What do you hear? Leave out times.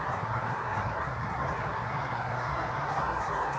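Steady outdoor background noise with a faint low hum, and a few faint, brief bird chirps.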